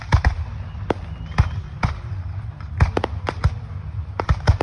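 Aerial firework shells bursting overhead in an irregular volley of about a dozen sharp bangs, coming thicker toward the end, over a low steady rumble.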